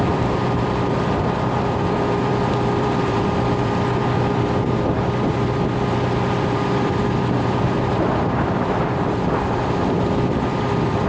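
Steady hum of an engine running at an even speed, with wind noise on the microphone.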